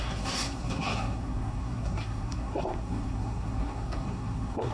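A person drinking Sprite straight from the bottle, with two short swallowing gulps at about two and a half and four and a half seconds in, after a brief hiss about half a second in.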